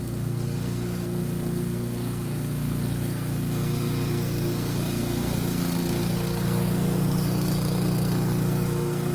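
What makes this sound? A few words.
lawn mower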